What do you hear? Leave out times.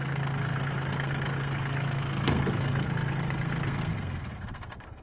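Kioti CK22 compact tractor's three-cylinder diesel engine idling steadily.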